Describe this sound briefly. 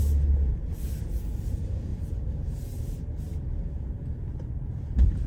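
Low rumble of a car moving slowly on a wet day, heard inside the cabin.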